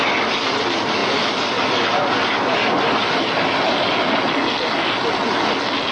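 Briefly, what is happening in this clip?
A heavy vehicle engine running loudly and steadily.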